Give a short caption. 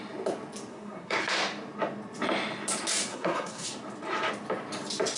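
Hands working to open a container of spice blend: a string of irregular clicks, taps and scrapes from the lid and packaging.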